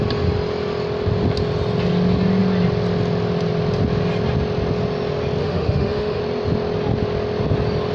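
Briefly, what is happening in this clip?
A steady mechanical hum under a rumbling background noise, with a few faint clicks.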